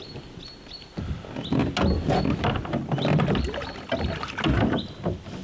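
Irregular knocks, clatters and rustles of a landing net and a freshly netted fish being handled against the side of a rowboat, the sharpest knocks about 2 seconds in and again near the end. A short, thin, high chirp repeats every second or so behind it.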